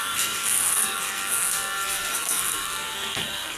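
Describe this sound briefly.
Electric hair clipper buzzing steadily as it cuts short hair at the nape, with a higher hiss that comes and goes.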